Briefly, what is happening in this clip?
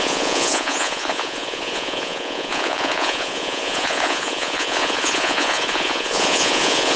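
Hovering hummingbirds' wings whirring in a steady buzzing hiss, with a few short, sharp high chips and clicks scattered through.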